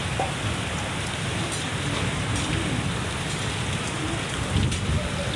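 Heavy rain falling steadily, with a few sharper drop hits close by.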